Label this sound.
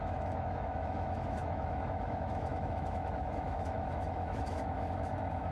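bus engine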